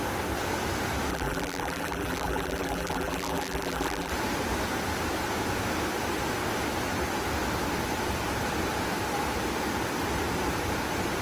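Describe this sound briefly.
Nyahururu Falls waterfall pouring: a steady, unbroken rush of falling water.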